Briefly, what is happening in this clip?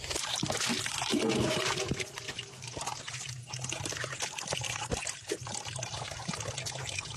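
Liquid sloshing and dripping in a shallow bowl as live eels writhe and are handled in it, with many short wet clicks and knocks.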